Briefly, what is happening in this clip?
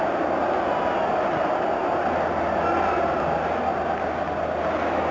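Football stadium crowd: a steady mass of voices, the away fans chanting and singing, certainly making themselves heard in the ground after their side's equaliser.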